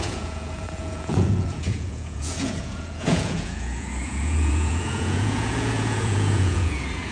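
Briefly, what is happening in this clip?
Garbage truck engine revving up and falling back several times as the truck pulls along the curb.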